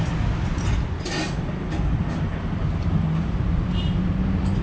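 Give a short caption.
Steady low rumble of street traffic.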